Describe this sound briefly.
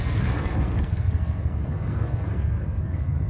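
Wind rumbling over a phone microphone on a boat at sea, with water lapping.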